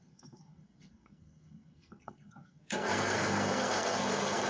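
A Kairos 220 V, 200 W coconut-grater electric motor is switched on about three seconds in. It starts at once and runs steadily, with a hum and the rush of its spinning cooling fan. Before that there are only faint clicks from handling the motor.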